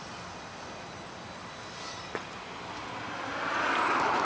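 Street ambience with a passing vehicle whose noise swells to a loud peak near the end. Two light clicks come earlier.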